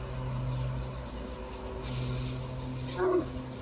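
Ryobi battery-electric riding mower running with a steady hum. One short, loud call stands out about three seconds in.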